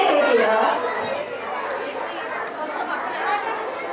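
A voice speaking briefly in the first second, then low background chatter of children and audience in a large hall.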